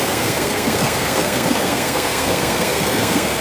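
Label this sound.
stream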